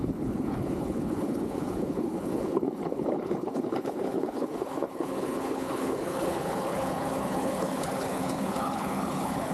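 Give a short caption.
A snowboard sliding and scraping over packed snow, with wind buffeting the microphone.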